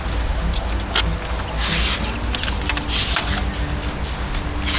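Handling noise from a metal detector being put together: a few sharp clicks, the sharpest just over three seconds in, and short rustles, over a low steady rumble.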